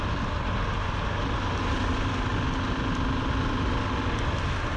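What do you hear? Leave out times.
Motorcycle engine running steadily at an even pace, mixed with a steady rush of wind and rain noise.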